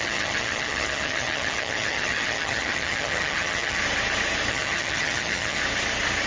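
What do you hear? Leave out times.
Band sawmill running steadily as its blade cuts lengthwise through a large teak log: an even mechanical drone with a steady high whine.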